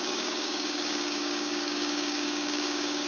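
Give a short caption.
CNC router spindle motor running at very low speed, turning a roll of aluminium foil against a rotary cutter blade.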